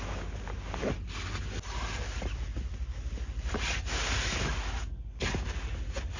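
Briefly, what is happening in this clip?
Cloth bedding rustling and scraping as a hand rubs, pats and handles a duvet and a pillow in its cover, with a few short soft knocks, over a steady low hum.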